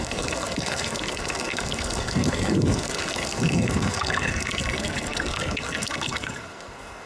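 Shallow stream babbling and trickling over stones. Two brief low rumbles sound near the middle, and the water cuts off about a second before the end.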